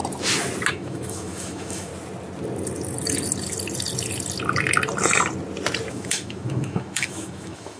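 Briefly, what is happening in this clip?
Light clinks and taps of camp cooking gear being handled: a beer-can alcohol stove set down and chopsticks working on a bare iron griddle plate.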